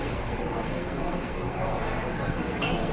Hualien Station, Taiwan - In the station hall
In the station hall, Binaural recordings, Sony PCM D50 + Soundman OKM II
Hualien County, Taiwan, 5 November, ~16:00